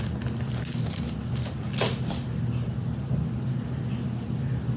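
Metal jewelry and its small plastic bag being handled: a few light clicks and clinks, the sharpest about one and a half seconds in. A steady low hum runs underneath.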